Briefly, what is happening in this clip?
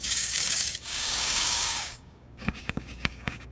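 Chalk writing on a blackboard: quick sharp taps as the chalk strikes the board, between longer rasping scrapes of chalk strokes.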